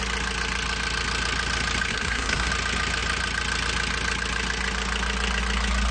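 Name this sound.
diesel engine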